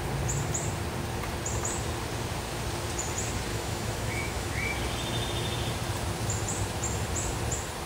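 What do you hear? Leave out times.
Small songbirds singing faintly.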